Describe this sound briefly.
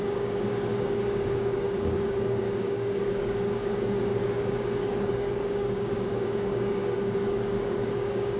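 Pushback tow tractor moving a Boeing 787-9 by its nose gear, heard up close: a loud, steady machine drone with a strong constant hum that holds one pitch throughout.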